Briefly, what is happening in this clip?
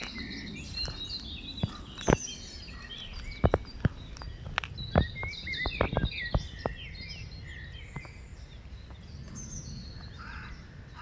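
Birds chirping and singing, with sharp knocks and clicks.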